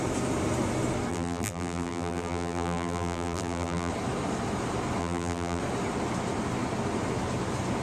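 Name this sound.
siren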